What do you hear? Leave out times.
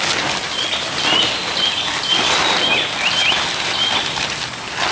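Consina tent fabric rustling and crinkling as it is pulled from its bag and shaken out, in repeated swells.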